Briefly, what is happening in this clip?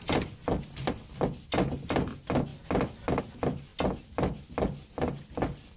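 Brass boiler pressure relief valve being screwed by hand onto its taped pipe fitting.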